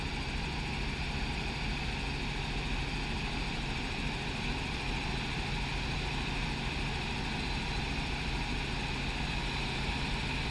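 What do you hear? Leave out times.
Robinson light helicopter in cruising flight, heard inside the cabin: the steady noise of the engine and rotors, with a constant low hum and a steady high whine.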